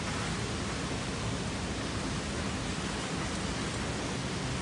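Steady, even hiss of background noise with no rhythm or pitch, and a brief sharper sound near the end.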